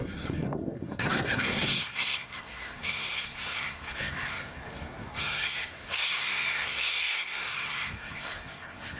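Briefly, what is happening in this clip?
A flock of white cockatoos screeching.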